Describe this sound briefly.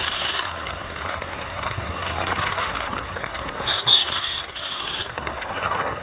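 Wind rushing over the microphone and a motorcycle running at road speed.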